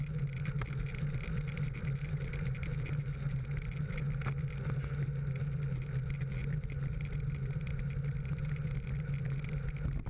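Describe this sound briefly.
Steady moving-vehicle noise: a constant low drone with wind and road rush on the microphone, holding an even pace.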